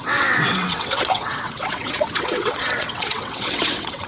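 Small stream of spring water trickling while dishes are rinsed in it, with many light clicks and splashes.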